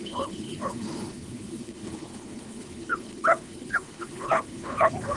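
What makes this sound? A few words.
animal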